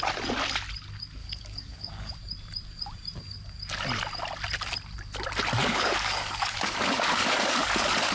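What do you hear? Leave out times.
Water splashing and sloshing in several loud bursts as a man kneeling in a shallow stream washes with his hands.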